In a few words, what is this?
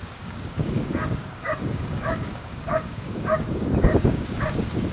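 dog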